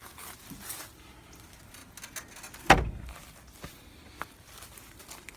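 A car door of a 1975 Pontiac Trans Am shutting with a single loud thump about two and a half seconds in. Rustling and handling noise comes before it, and a few light knocks and steps follow.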